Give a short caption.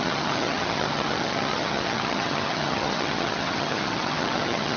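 Mountain river water cascading over boulders into whitewater: a steady, unbroken rushing of falling water.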